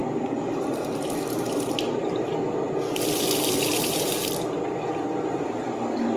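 Chrome two-handle bathroom faucet turned on, water streaming into a ceramic sink basin for about a second and a half before it is shut off abruptly; a shorter, fainter run of water comes a couple of seconds earlier. A steady low hum runs underneath.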